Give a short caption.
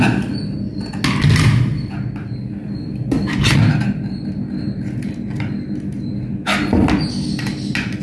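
Hand work on a modular switch plate: a tester screwdriver clicking and scraping on terminal screws, and wires and the plastic plate knocking against a wooden table.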